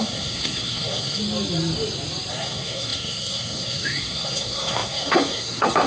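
Crickets chirring steadily at a high pitch, with a few sharp clinks of spoons against ceramic bowls near the end.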